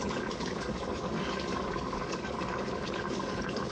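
Fish in coconut-milk broth boiling in a pot on the stove, a steady bubbling and crackling.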